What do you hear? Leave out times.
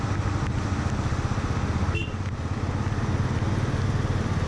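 Motorcycle engine running steadily under way on wet gravel, its low note strong beneath a steady rush of wind and road noise.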